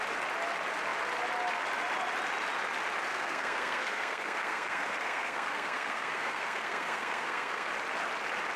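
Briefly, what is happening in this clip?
Theatre audience applauding steadily, a long unbroken round of clapping at the dancer's curtain call.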